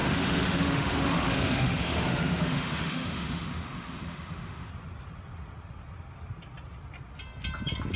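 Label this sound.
freight train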